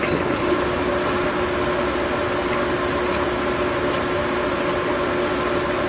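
Steady low background hum with a few faint steady tones in it, and a faint click at the very start.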